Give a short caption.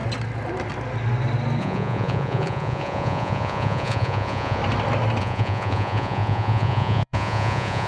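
Tanks and other tracked armoured vehicles running their engines: a steady high whine over a low rumble, the rumble growing heavier later on. The sound shifts abruptly a few times between shots.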